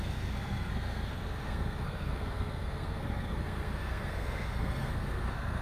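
Low, steady rumble of a 2020 Volvo S60 T6's turbocharged and supercharged four-cylinder engine idling, heard from inside the cabin.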